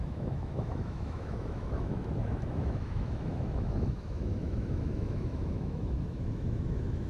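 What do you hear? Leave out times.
Wind buffeting the microphone over the steady wash of surf breaking on a sandy beach.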